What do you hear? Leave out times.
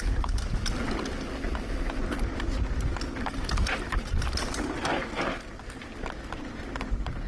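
Cannondale Claymore mountain bike running fast down a dirt singletrack: tyres rumbling over the ground, wind on the microphone, and constant rattling and clacking over the bumps, the chain slapping about with no chain guide fitted.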